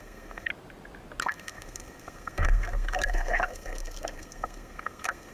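Sea water sloshing and splashing as a freediver swims at the surface with his speargun and camera half in the water, broken by scattered sharp clicks and taps, one loud one about a second in and another near the end.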